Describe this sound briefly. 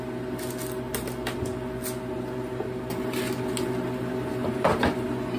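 Steady hum of the Harvest Right freeze dryer's refrigeration unit running.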